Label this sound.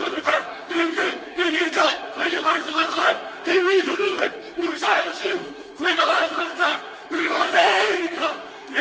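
chanting group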